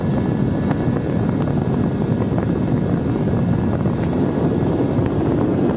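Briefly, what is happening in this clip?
Airflow rushing over the onboard camera of a Mini Talon FPV plane in flight, a loud even hiss. Late on it abruptly loses its high hiss and turns to a lower rumble with a faint steady whine.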